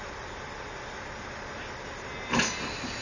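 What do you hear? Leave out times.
KiHa 40 diesel railcars running with a steady engine drone while one closes in on the other for coupling.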